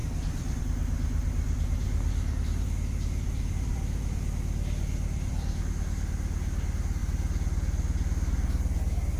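LG T70SJSF3Z 7 kg top-load washing machine spinning at high speed: a steady low hum of the motor and drum, picked up with the phone resting on the machine's body. The reviewer calls the noise slight and the machine stable.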